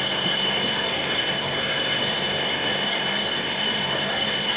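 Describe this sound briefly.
Vacuum motor running steadily, a rushing hiss with a high whine, holding the workpiece down on the CNC mill's vacuum table.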